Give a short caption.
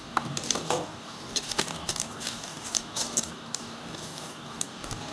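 Trading cards and their packaging being handled and sorted by hand: intermittent soft clicks, rustles and crinkles throughout.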